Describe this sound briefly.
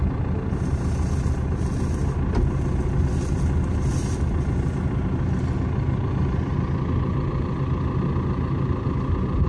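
Tractor engine running steadily beside a parked large square baler: an even low hum.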